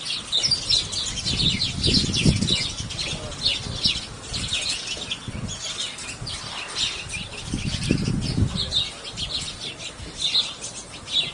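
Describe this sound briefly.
Many small birds chirping busily in a dense, overlapping chorus.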